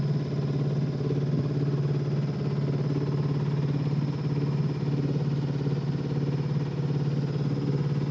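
A small fishing boat's engine running steadily while the boat is under way. It holds a constant low hum with no change in speed, and a thin high whine runs over it.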